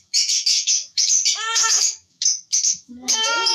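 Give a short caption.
A flock of lovebirds chattering and chirping in shrill bursts.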